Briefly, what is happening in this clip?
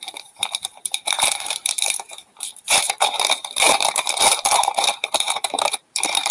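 Foil wrapper of an Upper Deck hockey hobby pack being torn open and crinkled by hand.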